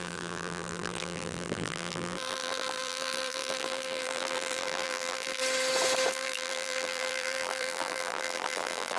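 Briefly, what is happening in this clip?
Small outboard motor running at speed on a planing inflatable boat, heard from a distance as a steady hum that grows louder.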